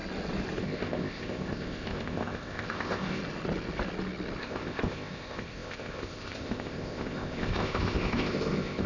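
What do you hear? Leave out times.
Mountain bike ridden over a rocky trail: the tyres roll over dirt and rock, and the chain and frame rattle, with frequent knocks as the wheels hit rocks.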